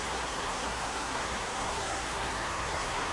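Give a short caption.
Steady outdoor background hiss with a low rumble underneath, even and unchanging; the preening spoonbill gives no call.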